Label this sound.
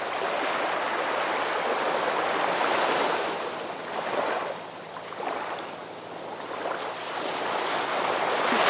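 ocean waves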